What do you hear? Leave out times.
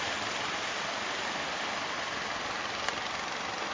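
Steady rushing noise of surf breaking and churning water at a harbour mouth.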